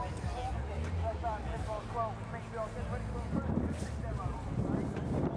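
Outdoor ambience of faint, indistinct voices over a low steady hum that fades about half a second in. Wind buffets the microphone in the second half.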